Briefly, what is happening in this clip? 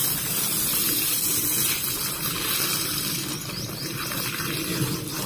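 Water from a garden hose spraying onto plants and soil, a steady rush of running water.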